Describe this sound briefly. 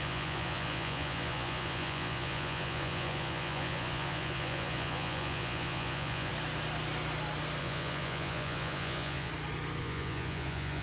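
Portable sawmill's engine running steadily, a constant machine hum under a dense hiss.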